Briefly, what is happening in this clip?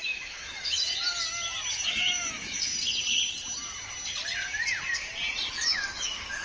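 Forest bird chorus: many birds chirping and trilling at once, with a few short low calls repeated in twos and threes.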